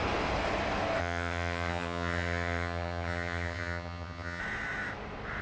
Kleiner Park nähe Rheinufer; Straßen- und Krähenlärm
Breisach am Rhein, Germany, 7 May 2019